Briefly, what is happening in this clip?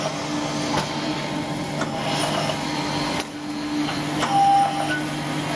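High-speed welded wire mesh machine running, welding 1.5–3 mm wire into mesh and winding it onto a roll: a steady electrical hum under a repeated clacking of the welding stroke.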